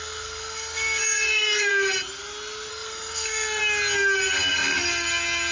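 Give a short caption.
Clicks and knocks of a metal bracket being handled and clamped in a bench vise.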